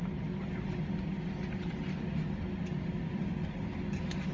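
Cabin noise of an Airbus A321-231 taxiing on its IAE V2500 engines at idle thrust: a steady low rumble with a faint steady hum over it.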